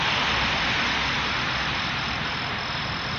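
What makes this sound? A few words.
insect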